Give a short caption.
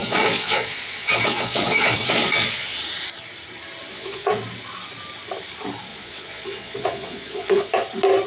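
A flat spatula scraping and stirring onion paste and chili powder around a coated kadai, over the faint sizzle of frying. It goes in spells.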